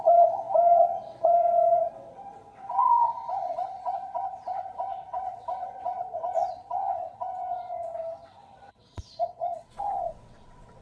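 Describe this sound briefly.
Zebra dove (Bangkok-bred perkutut) singing.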